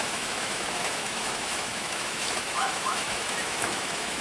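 Steady hiss, with a few short, high squeaks from Shiba Inu puppies about three seconds in and a sharp click near the end.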